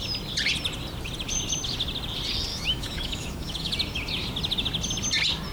At the birdfeeder, people tugging the car
birds, car, people, Tartu, Karlova